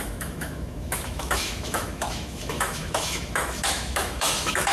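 Table tennis rally: a quick run of sharp clicks as the ball strikes the rubber-faced paddles and bounces on the table top, the hits louder in the second half.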